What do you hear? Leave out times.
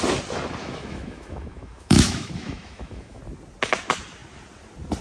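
Consumer firework cakes firing a string of shots.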